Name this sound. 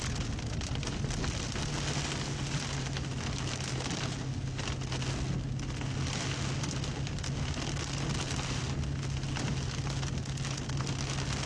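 rain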